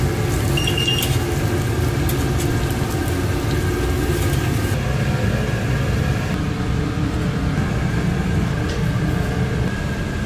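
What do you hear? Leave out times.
Breaded pork cutlets deep-frying in a commercial stainless-steel fryer, the oil bubbling and sizzling over a steady low kitchen rumble.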